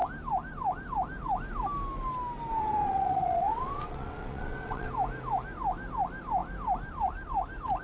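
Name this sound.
police siren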